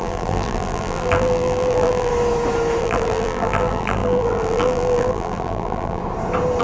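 Interior of a stopped Nagano Dentetsu 3500 series train car at a station: a steady electrical hum with scattered clicks and ticks, and a faint thin tone that sounds for a couple of seconds about a second in, then again more briefly twice.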